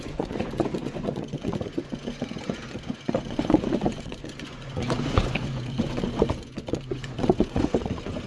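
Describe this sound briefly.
Mountain bike clattering down a rough dirt trail: dense rattles and knocks from the bike.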